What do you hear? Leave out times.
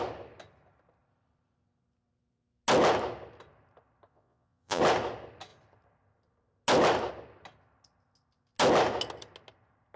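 Grand Power X-Calibur 9mm pistol fired in slow, aimed single shots.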